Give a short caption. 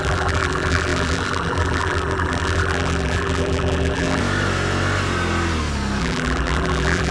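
ATV engine running at steady revs.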